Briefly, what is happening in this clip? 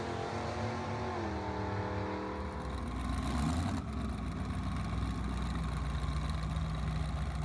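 Twin-turbo V8 Pontiac GTO held on the line, with a high whine rising as the turbos spool.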